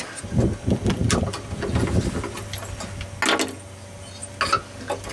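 Hands and a screwdriver working on a fire-damaged Briggs & Stratton 3.5 hp lawnmower engine. Low scraping and handling sounds come first, then a few sharp metal clicks, the loudest about three and a half seconds in, over a low steady hum.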